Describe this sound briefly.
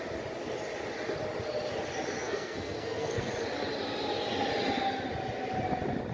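Electric multiple-unit passenger train approaching and running past on the bridge track, its wheels rumbling and clattering over the rails, with a thin, steady whine that sinks slightly in pitch.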